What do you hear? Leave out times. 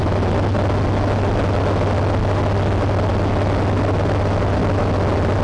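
Tecnam P92 Echo Super light aircraft's Rotax flat-four engine and propeller running at a constant cruise setting: a loud, steady, deep drone with no change in pitch.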